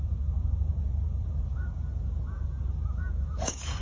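A golf driver striking a ball off the tee: one sharp crack near the end, over a steady low rumble.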